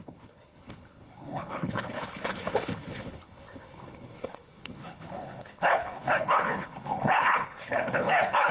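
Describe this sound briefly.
Puppies barking.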